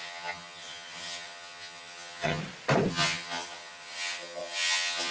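Hand-work handling noise while crimping spade connectors onto wires at a small switch panel: light clicks and handling of wire and a crimping tool, a few sharp knocks about two and a half seconds in, and rustling near the end.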